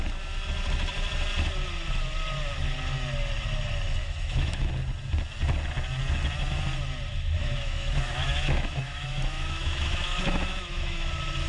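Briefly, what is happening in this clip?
Rotax Junior Max 125cc two-stroke kart engine at racing speed, heard on board the kart. Its revs climb in long rising whines and drop away again, over and over, through the circuit's straights and corners.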